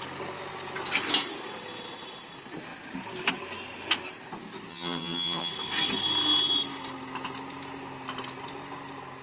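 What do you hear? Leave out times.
JCB 3DX backhoe loader working, its diesel engine running steadily, with the engine note wavering as the hydraulics work the arms.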